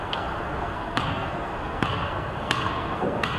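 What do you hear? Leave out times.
A basketball bouncing on a gym floor: about seven sharp, irregularly spaced thuds, each with a short echo, over steady gym background noise.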